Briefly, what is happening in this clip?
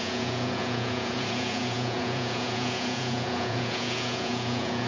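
Motorboat under way at speed, around 27 mph: a steady engine drone with a pulsing low hum.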